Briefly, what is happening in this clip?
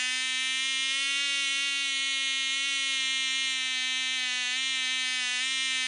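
Cox .049 two-stroke model glow engine with a Merlin glow head, turning a 5x4 prop, running steadily as a high-pitched buzz.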